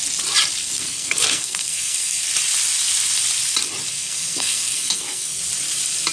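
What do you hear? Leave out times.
Beef, onion and garlic sizzling in a hot wok while a metal spatula stirs and turns them, with frequent clacks and scrapes of the spatula against the wok.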